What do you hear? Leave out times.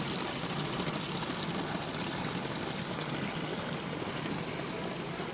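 Water splashing steadily from a small waterfall running down a stone wall into a shallow pebble pool, over a steady low hum.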